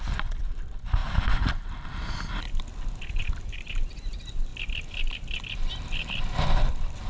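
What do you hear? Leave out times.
Handling noise on a chest-worn action camera: a jacket rubbing and knocking against the camera.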